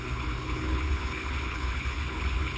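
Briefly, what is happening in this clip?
Honda Civic Type R EK9's 1.6-litre four-cylinder engine running on the move, its note rising and falling a few times, under heavy wind and road rumble on the microphone.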